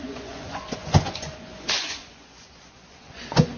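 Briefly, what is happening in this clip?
Hands kneading a flour-and-cornmeal dough in a stainless steel bowl: irregular thumps and knocks as the dough is pushed down and the metal bowl shifts, with a short scuff of hand on dough.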